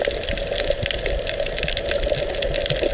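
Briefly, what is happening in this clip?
Underwater sound picked up by a camera while snorkeling over a coral reef.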